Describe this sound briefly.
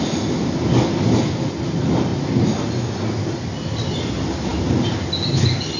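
London Underground 1972 Stock tube train running into the platform, its wheels clicking over the rail joints with a steady rumble.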